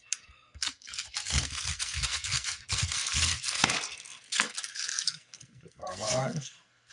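A kitchen knife sawing through the tough top of a whole pineapple, in a run of rough, crunchy strokes lasting about three seconds. A few shorter scraping knocks follow as the fruit is handled and turned over.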